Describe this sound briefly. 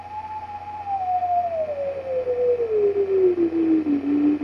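EarthQuaker Devices Disaster Transport SR delay pedal, its delay time knob being turned while the repeats sound.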